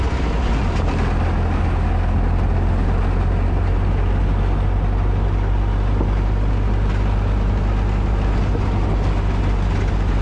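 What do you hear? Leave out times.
VW Baja Bug with a 1968cc air-cooled flat-four stroker engine on dual carburetors, driving, heard from inside the cabin: a steady low engine drone mixed with road noise.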